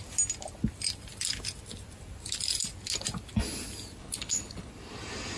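Metal parts of a vintage bicycle saddle clamp (clamp plates, washers and bolt) clinking against each other as they are handled. The result is a run of sharp, light clicks over about four seconds.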